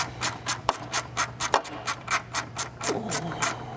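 A hand ratchet clicking in quick, even strokes, about four a second, as it backs out a 10 mm bolt; the strokes get denser a little past three seconds. A steady low hum sits underneath.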